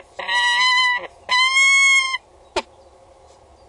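Peregrine falcon calling from the nest box: two loud, drawn-out calls back to one another, each under a second long, the second slightly arching in pitch, followed by a single sharp click.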